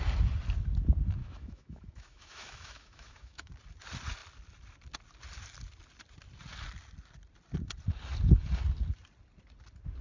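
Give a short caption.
Dry, dead strawberry leaves rustling and crackling as gloved hands gather and clear them from the bed.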